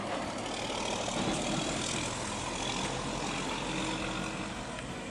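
Diesel tractor-trailer engine running as the truck drives past close by, with tyre and road noise.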